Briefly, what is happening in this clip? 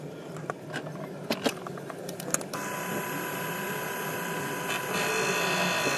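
Proxxon mini lathe running, with a steady motor whine.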